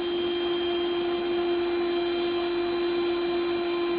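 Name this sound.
electric fan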